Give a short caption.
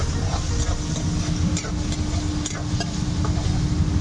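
Hot oil sizzling in a steel frying pan as a ladle stirs and scrapes it, with scattered clinks of metal utensils against pans and tins.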